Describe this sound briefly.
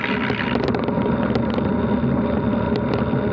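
Ride noise picked up by a camera mounted on a road bike at around 20 mph: steady tyre rumble and wind.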